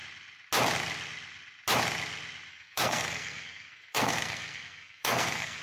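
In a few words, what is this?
pistol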